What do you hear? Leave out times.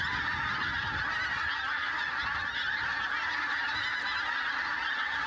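A huge flock of pink-footed geese calling as they fly over. It is a continuous, dense clamour of many overlapping honks that never lets up.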